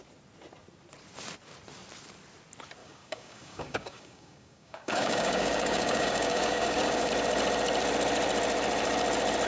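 Domestic electric sewing machine stitching a seam at a steady speed, starting about halfway in and stopping just before the end. Before it, a few faint clicks as the fabric is positioned under the foot.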